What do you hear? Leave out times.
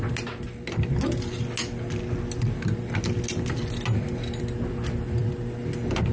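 Dillon 650 progressive reloading press being cycled to expand .223 brass cases through expander dies: repeated metallic clicks and clacks of the press and brass cases clinking, stroke after stroke, over a steady low hum.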